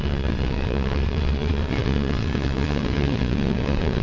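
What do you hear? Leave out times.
Freight cars of a long mixed freight train rolling past close by at a steady speed. The steel wheels on the rails make a continuous, even rolling noise.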